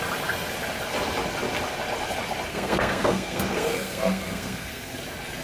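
Hot cooking oil hissing steadily in a saucepan during the second, high-heat fry of potato wedges as they are lifted out with a wire spider skimmer. A few light knocks from the skimmer come about two and a half seconds in, and a sharp click comes near the end.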